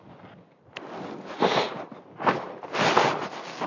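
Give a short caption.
Footsteps in snow: a person walking a few paces across snow on frozen river ice, an uneven series of steps.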